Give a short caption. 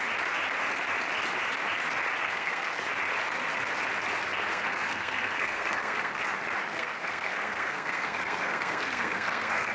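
Audience applause, long and steady, with the women standing on stage clapping along.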